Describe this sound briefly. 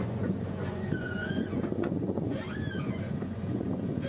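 CAT 312 excavator's diesel engine running steadily, with several sharp knocks and short squeals from the machine at work.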